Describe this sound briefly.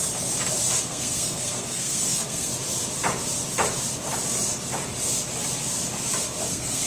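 Whiteboard eraser rubbing across a whiteboard in repeated wiping strokes, with a few light knocks.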